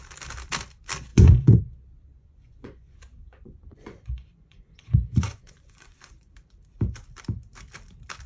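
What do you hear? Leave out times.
Plastic 3x3 speedcube being turned fast, a dense clicking and clattering of layers snapping round in quick bursts with short pauses between.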